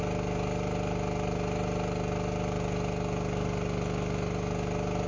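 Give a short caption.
Engine of a truck-mounted high-pressure washing rig running steadily while the jet wand sprays water at full pressure.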